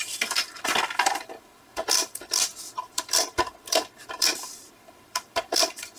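Paper being handled, then a handheld adhesive tape runner pressed along the back of a paper strip, giving a string of sharp, uneven clicks with soft paper rustle between them.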